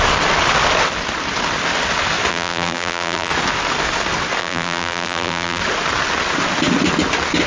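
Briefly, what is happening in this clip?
Steady heavy rain falling.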